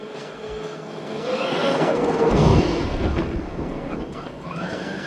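An RC truck's Surpass Hobby 4076 2200 kV brushless motor whining on a full-throttle speed run with a 4S battery. The whine rises to its loudest about two and a half seconds in and falls away as the truck passes, and a second rising whine comes near the end.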